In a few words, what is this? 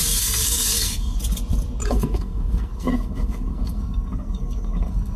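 pepper grinder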